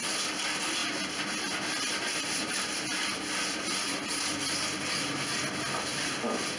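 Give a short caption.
Cloth rags wiping and scrubbing stain along rough wooden boards: a steady scratchy rubbing made of many short, repeated strokes, with a couple of light knocks.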